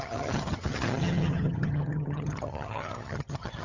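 Water-slide rider's short cry as he comes off the slide, then a loud deep rush and splash of water about a second in as he plunges into the pool, with water sloshing as it dies away.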